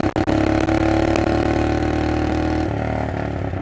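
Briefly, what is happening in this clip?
A 200cc Lifan 163FML single-cylinder four-stroke engine in a Doodlebug minibike is being ridden. It revs up and eases off several times, its pitch climbing with each pull. The owner judges the engine to run a little lean under load.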